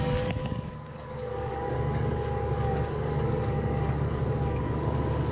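Tractor diesel engine running steadily under load while pulling a reversible plough, with a steady whine over the low rumble. The sound dips briefly about half a second in and builds back up about one and a half seconds in, staying steady after that.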